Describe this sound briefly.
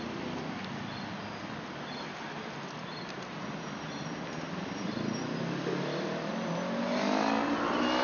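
Steady city road traffic noise.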